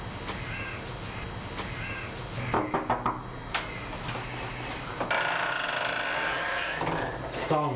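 A few sharp knocks on a wooden door about two and a half seconds in, with one more a second later, over a steady low hum. Near the end comes a sudden, louder stretch of noise lasting over a second, as the door is opened.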